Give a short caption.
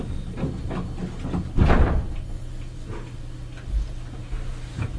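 Cabin of a Meitetsu 1000 series 'Panorama Super' electric train moving off at low speed.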